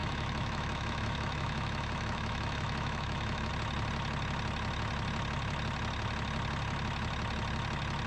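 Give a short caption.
Diesel engine of a Caterpillar 740 articulated rock truck running steadily at idle, driving the air-conditioning compressor while the A/C system is charged with R134a.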